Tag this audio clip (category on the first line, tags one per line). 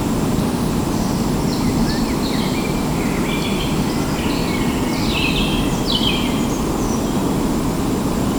Soundscapes > Nature
phenological-recording
data-to-sound
natural-soundscape
weather-data
field-recording
raspberry-pi
Dendrophone
artistic-intervention
modified-soundscape
alice-holt-forest
nature
soundscape
sound-installation